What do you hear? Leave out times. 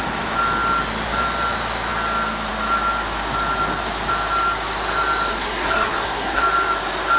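Diesel heavy equipment running.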